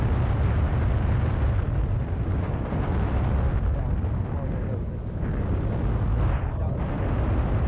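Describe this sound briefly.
Wind buffeting the microphone of a camera riding on a moving electric unicycle: a loud, steady low rumble of rushing air that eases briefly a few times.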